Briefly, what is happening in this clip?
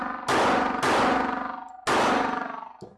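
Four shots from a 1911 .45 ACP pistol in a quick, unevenly spaced string, each with a long ringing tail, and a small click between the third and fourth.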